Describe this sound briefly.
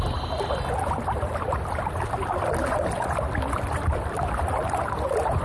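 River water gurgling and lapping close against a tandem kayak's hull as it glides downstream, a steady busy burble with no clear rhythm.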